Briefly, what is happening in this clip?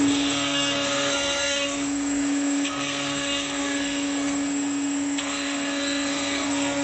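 Triton router in a router table starts and runs at full speed with a steady high whine, and its bearing-guided flush-trim bit cuts a rounded corner in wood by following an aluminium radius template. The cutting noise swells in several short passes.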